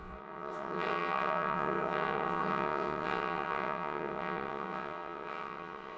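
Church bells of Nidaros Cathedral ringing for Sunday, with a new stroke about once a second over a wash of overlapping ringing tones, fading slightly near the end.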